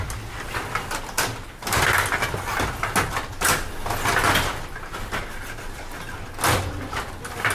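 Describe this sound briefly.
Stiga table hockey game in play: the rods sliding and spinning in the table.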